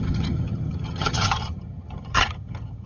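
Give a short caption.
Plastic clicking and clattering as the side-loader arm of a toy garbage truck is worked by hand, gripping and tipping small plastic toy bins.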